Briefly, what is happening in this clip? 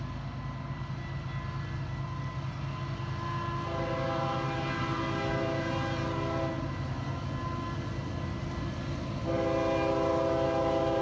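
Approaching Union Pacific diesel freight locomotives, the engine rumble growing steadily louder.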